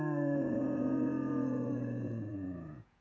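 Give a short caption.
Dog howling.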